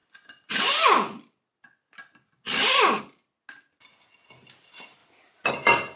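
Pneumatic impact wrench with a 13mm socket running in two short bursts about two seconds apart, each with a falling whine, undoing the bolts that hold the brake disc to the hub. Near the end, the steel disc clanks with a brief metallic ring as it is handled.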